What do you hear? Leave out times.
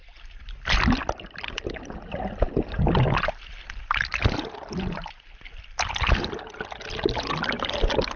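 Water splashing and gurgling around a camera carried by a swimmer in open water.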